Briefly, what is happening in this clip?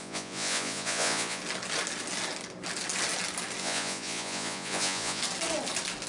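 Clear plastic bag crinkling and rustling as it is handled and pulled open, in irregular crackles with several louder crunches.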